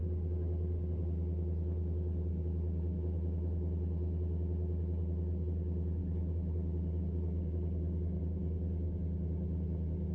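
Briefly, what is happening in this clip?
Remote cold start of a 2013 Chevrolet Silverado V8 with a stage 2 BTR camshaft and cat delete, through a Flowmaster muffler.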